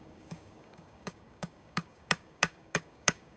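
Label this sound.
knife chopping wood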